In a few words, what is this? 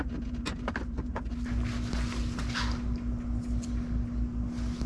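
push-pin clips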